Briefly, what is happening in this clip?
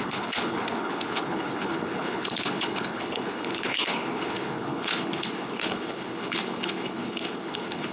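Scattered light clicks and rattles of a metal saw chain and steel guide bar being handled and fitted onto a chainsaw drill attachment.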